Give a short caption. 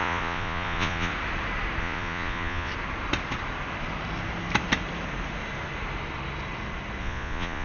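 Airbus A330-200's General Electric CF6 turbofans at low taxi thrust as the airliner rolls slowly onto the runway before takeoff, a steady jet rush. Several short sharp clicks sound over it.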